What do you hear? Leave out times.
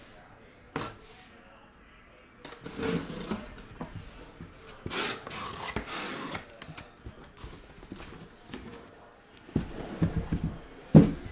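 Cardboard case and shrink-wrapped card boxes being handled on a table: sliding, scraping and rustling, with several knocks.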